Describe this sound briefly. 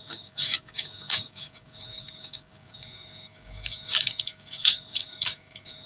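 Small handheld stapler snapping shut through banana leaf to close a pepes parcel, as a scatter of sharp clicks, with softer rustling and knocks as the leaf is folded and handled.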